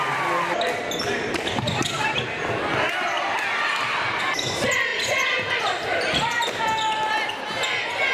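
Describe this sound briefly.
Live high school basketball game sounds in a large gym: the ball bouncing on the hardwood court amid crowd voices and shouts, echoing in the hall.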